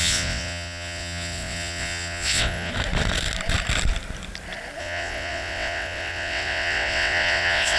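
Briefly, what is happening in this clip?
Water sounds picked up by an underwater camera: a series of sharp knocks.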